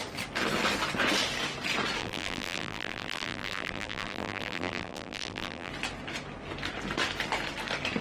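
Christmas wrapping paper being ripped and crumpled off a gift box by hand, an uneven run of crinkling and tearing with a sharp snap a little past halfway.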